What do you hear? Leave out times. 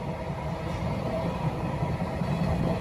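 Freight train of container flat wagons rolling past close by.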